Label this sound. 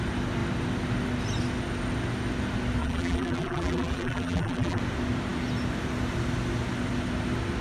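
background rumble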